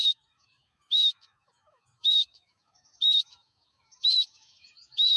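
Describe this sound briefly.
Grey francolin calling.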